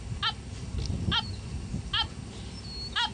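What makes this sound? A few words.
dog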